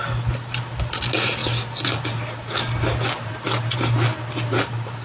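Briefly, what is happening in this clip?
Close-up eating sounds: chewing and crunching raw vegetables, a cucumber among them, as many small crisp clicks and crunches, over a steady low hum.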